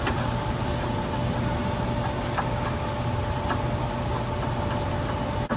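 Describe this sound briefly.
A few faint clicks and small plastic knocks as the wiring harness connector of a Firebird's pop-up headlight motor is handled and plugged back in. They sound over a steady faint hum.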